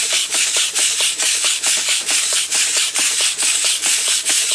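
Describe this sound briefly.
Schoenner Lipsia toy steam engine running steadily.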